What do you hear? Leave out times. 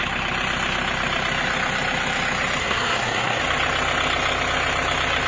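Tractor diesel engine idling steadily, heard close up.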